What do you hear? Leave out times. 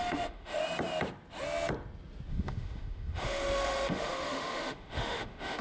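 Cordless drill-driver whining in a series of short bursts, each rising in pitch as it spins up, driving screws through a rubber rubbing strake into a boat's wooden rub rail.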